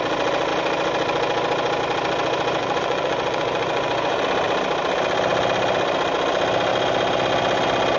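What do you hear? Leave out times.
Victoria Nuzstitch ZZ-570 front-oscillating-shuttle sewing machine sewing a short-length zigzag stitch at speed.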